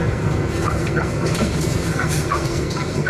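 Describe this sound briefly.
Caged broiler chickens clucking: short scattered calls throughout.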